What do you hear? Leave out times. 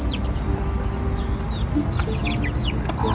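Aseel chicks peeping repeatedly in short, high, falling chirps while their hen clucks.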